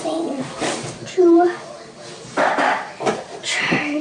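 A girl's voice making a few short unworded vocal sounds, mixed with rustling and movement noise close to the microphone.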